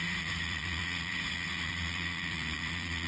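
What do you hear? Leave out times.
Single-engine light aircraft's piston engine and two-bladed propeller droning steadily in flight, with a constant rush of airflow over it. The drone holds an even pitch and level throughout.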